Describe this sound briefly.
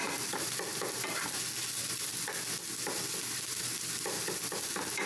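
Egg sizzling in hot oil in a pan while a wooden spatula scrapes and chops it into scrambled pieces. The sizzle is a steady hiss, broken by frequent short scrapes and taps of the spatula on the pan.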